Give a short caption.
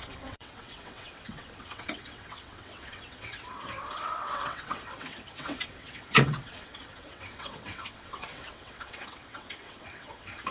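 Chickens clucking and calling.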